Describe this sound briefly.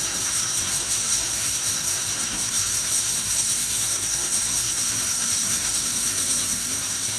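Metal lathe running while its cutting tool turns down a shoulder on 1-inch round bar stock. The cut gives a steady high-pitched whine over the motor's hum.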